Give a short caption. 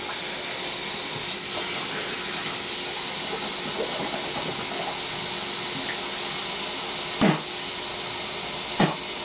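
Kitchen tap running steadily into a pan in a steel sink, broken by about eight short coughs and spits.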